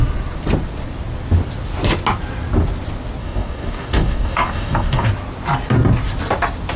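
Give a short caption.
Wooden wall frame with a cargo net being handled and fitted onto the inside wall of a van: scattered knocks and clunks of wood against the wall and its fittings.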